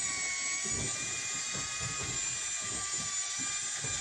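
Electric deep-drop fishing reel's motor whining steadily as it winches in line under heavy load from a hooked fish, its pitch wavering only slightly.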